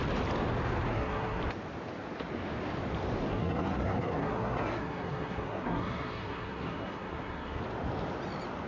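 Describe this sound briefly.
Ocean surf washing and sloshing around a wading angler, close to a camera held just above the water, with wind buffeting the microphone.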